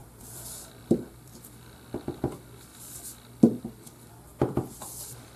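Clear stamp on an acrylic block being tapped onto an ink pad and pressed onto cardstock: a handful of light, irregular taps and knocks, with soft paper rustling between them.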